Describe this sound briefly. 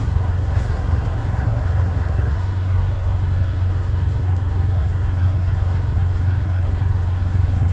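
Kubota L3301 tractor's three-cylinder diesel engine running steadily.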